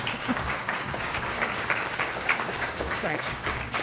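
Audience applauding steadily, with a few faint voices mixed in.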